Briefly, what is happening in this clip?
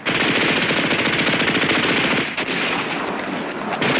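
Machine-gun fire in long, rapid, continuous bursts.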